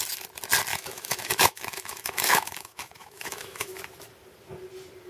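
A Topps Chrome baseball card pack's crinkly wrapper being torn open and crumpled: a run of sharp crackles and rips over the first three seconds, then fainter rustling as the cards are drawn out.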